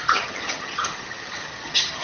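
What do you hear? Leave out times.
Rottweiler puppy lapping water from a plastic bowl.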